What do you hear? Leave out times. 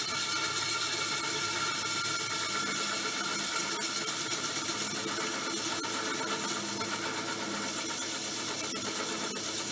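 Highland Park lapidary core drill's bit grinding into stone as it is fed down: a loud, steady grinding noise with high squealing tones.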